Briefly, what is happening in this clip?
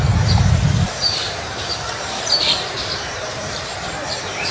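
Small birds chirping in short, scattered calls.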